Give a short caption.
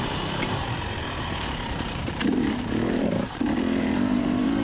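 Dirt bike engine being ridden, revving up and down over and over.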